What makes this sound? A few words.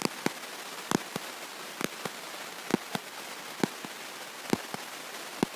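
audio glitch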